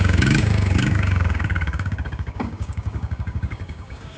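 Motorcycle engine running close by with a fast, even low beat, then fading over a few seconds as the bike moves off.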